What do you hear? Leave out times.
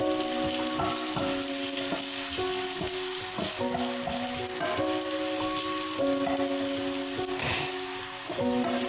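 Oil sizzling steadily as minced ginger, garlic and spring onion sauté in a nonstick frying pan, with a spatula scraping and clicking against the pan.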